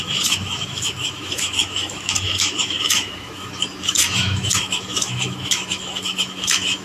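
Silk thread being wound by hand around a small piece of cardboard for a tassel, the thread scraping over the cardboard's edges with irregular light ticks.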